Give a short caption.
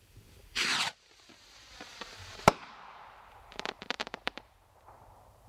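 Firework rocket from the Red Rhino Going Supernova pack.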